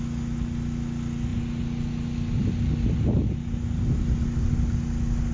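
Wind buffeting the microphone over a steady low motor hum.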